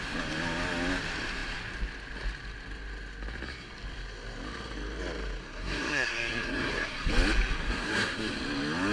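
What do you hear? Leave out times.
Enduro dirt bike engine under way, revving up and dropping back in pitch several times through gear changes.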